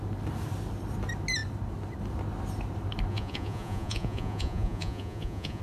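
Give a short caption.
Young kittens moving about on a cloth-covered surface.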